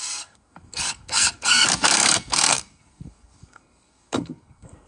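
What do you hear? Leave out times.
Cordless drill driving screws into pine boards.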